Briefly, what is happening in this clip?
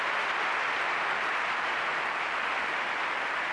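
A large audience applauding.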